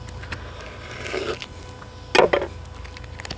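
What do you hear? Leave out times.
Handling a plastic bacon package over a wooden cutting board.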